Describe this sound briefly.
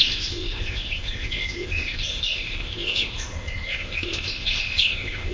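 Several small birds chirping and singing together in a continuous chorus of short high chirps and whistles, with one recurring note, over a steady low background hum.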